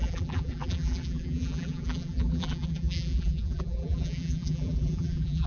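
A hand squelching through wet mud and twigs at a crab burrow, grabbing a mud crab, with scattered small clicks and snaps. A steady low hum runs underneath.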